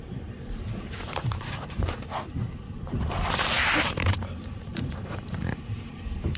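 Soft rustling and handling noise, with scattered small clicks and a louder scuffing rustle about three and a half seconds in.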